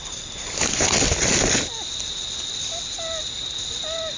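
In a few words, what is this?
crickets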